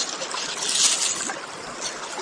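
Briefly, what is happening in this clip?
River water flowing and rippling steadily around a wading angler, with a few brief hissing swishes.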